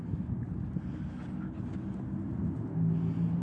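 Low engine rumble from a motor, with a steady hum that comes in louder about two and a half seconds in, and wind on the microphone.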